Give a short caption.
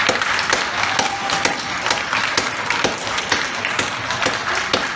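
Scattered applause from several people.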